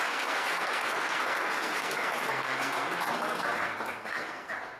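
A small group of people applauding, dying away near the end.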